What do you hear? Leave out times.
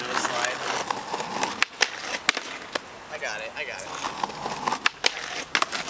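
Skateboard rolling, grinding and sliding along a concrete ledge, with repeated sharp clacks of the board popping and landing.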